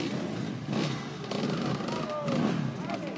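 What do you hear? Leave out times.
Enduro motorcycle engines revving in short bursts, rising and falling in pitch, as the bikes are ridden over log and tyre obstacles, with knocks and crowd chatter around them.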